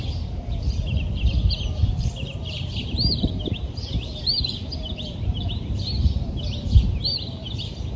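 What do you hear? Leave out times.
Songbirds chirping and singing: repeated rapid trilled phrases and short rising whistled notes, one after another, over a low background noise.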